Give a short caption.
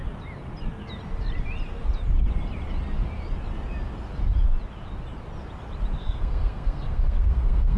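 Small birds chirping and wind buffeting the microphone in gusts.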